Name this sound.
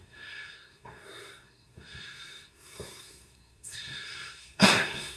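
breathing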